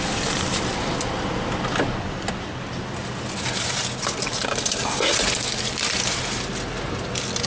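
Handling sounds in a pickup cabin: a few sharp clicks and light knocks, loudest about five seconds in, and a key fob with its keys jangling, over a steady low hum.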